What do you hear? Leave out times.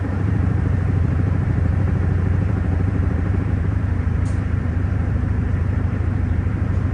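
Panasonic top-loading washing machine on its spin cycle, the tub turning fast: a steady, even motor hum with a strong low tone.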